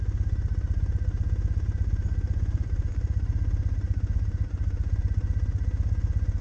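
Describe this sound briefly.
Triumph Thruxton 900's air-cooled parallel-twin engine idling steadily with the bike at a standstill.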